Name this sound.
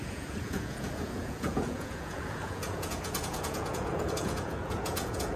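keys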